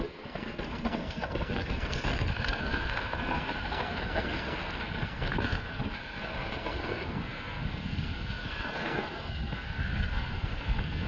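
Specialized Demo downhill mountain bike descending a loose pumice dirt trail at speed: wind buffeting the microphone over the hiss and crunch of the tyres and the rattle of the bike, with a couple of sharp knocks over rough ground, one about halfway through and one near the end.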